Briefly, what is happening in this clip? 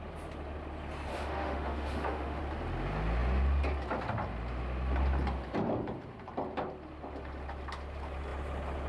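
Ford Cargo dump truck's diesel engine running with the tipper body raised as a load of soil and rocks slides off the bed, with several heavy rushing thuds as clumps drop.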